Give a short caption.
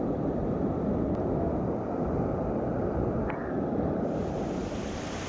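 Whitewater rapids rushing close by, a steady wash of water noise.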